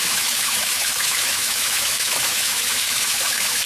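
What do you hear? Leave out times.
Koi pond waterfall splashing steadily into the pond: an even, unbroken rush of falling water.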